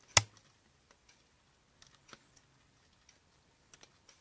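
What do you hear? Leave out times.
Cockatiels' beaks tapping and nibbling at a plastic toy crane.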